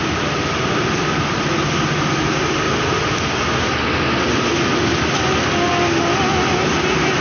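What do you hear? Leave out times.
Steady, loud machinery hum over a rushing noise.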